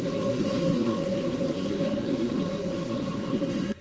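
Vineyard air-blast sprayer running, a steady whine over a rushing noise, cutting off suddenly near the end.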